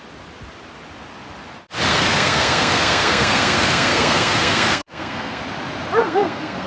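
Steady rushing roar of a large waterfall, edited in three pieces: fainter at first, much louder and closer for about three seconds, then softer again. A brief pitched call cuts through about five and a half seconds in.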